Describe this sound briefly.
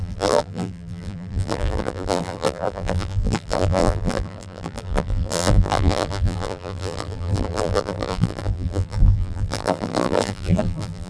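Irregular metallic clicks and clinks of a ratchet and a click-type torque wrench as spark plugs are threaded into an M113 V8 and tightened to 25 newton metres.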